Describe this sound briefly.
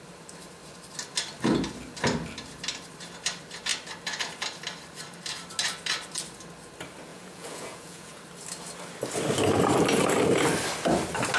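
Metal parts clinking and knocking as a steering knuckle with its hub and brake rotor is handled and fitted onto the ball joint studs.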